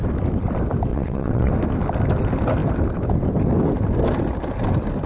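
Mountain bike rolling fast down a rocky gravel track: tyres crunching over loose stones and the bike rattling with small clicks, with a few harder jolts near the end, under wind rumbling on the microphone.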